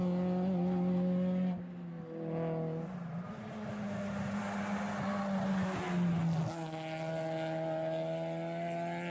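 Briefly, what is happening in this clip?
Rally cars driven hard on a tarmac stage, one after another. Each engine revs high, its pitch dropping at every gear change and climbing again.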